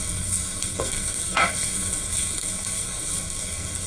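Wooden spatula stirring and scraping a mashed potato and chana dal mixture in a non-stick frying pan, over a faint sizzle of hot oil. A few light clicks, and one sharp knock of the spatula on the pan about one and a half seconds in.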